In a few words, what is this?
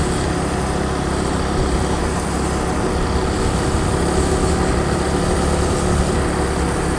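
motorcycle engine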